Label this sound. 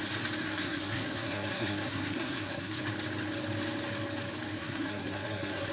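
coin counter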